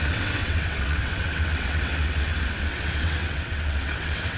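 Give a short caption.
Yamaha Fazer 250's single-cylinder engine running steadily at cruising speed while riding, under a steady rush of wind on the helmet-mounted microphone.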